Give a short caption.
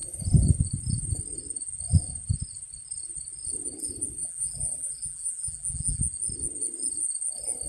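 Handling and rustling as shot-through tuna cans are picked up from the grass and turned over in the hand.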